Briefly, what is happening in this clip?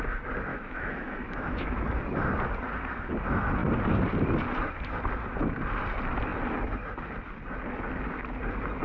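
Mountain bike riding a wet, muddy trail: continuous rumble of tyres and wind buffeting the camera microphone, broken by frequent sharp knocks and clatter from the bike over bumps.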